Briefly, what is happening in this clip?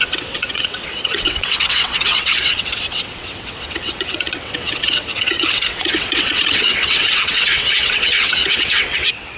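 A dense, continuous chorus of high clicking and chattering animal calls.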